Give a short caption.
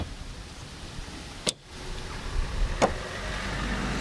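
Sharp plastic clicks from a new Bosch H309 rear wiper blade being snapped onto a Toyota Yaris's rear wiper arm and the arm being set back on the glass.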